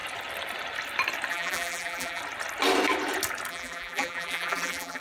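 Thick coconut prawn curry bubbling at a boil in a steel pan, a steady low hiss with a few small clicks. About three seconds in, raw prawns are tipped in from a bowl with a short wet splash and a sharp click.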